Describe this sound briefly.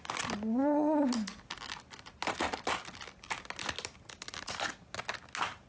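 Irregular sharp clicks and rattles of a clear plastic compartment box of small metal charms being handled.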